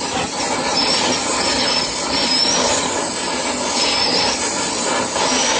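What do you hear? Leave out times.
Gas torch flame hissing steadily as it heats a cast-iron cylinder head around a broken exhaust manifold bolt.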